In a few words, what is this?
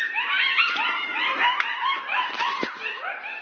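dog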